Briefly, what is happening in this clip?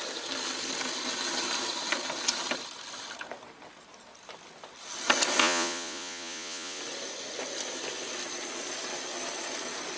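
Magic Train model diesel locomotive running along its track: the steady whirr of its small electric motor and gear drive.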